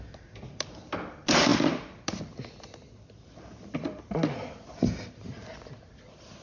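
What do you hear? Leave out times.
Irregular knocks, taps and rustles of objects being handled close to the microphone.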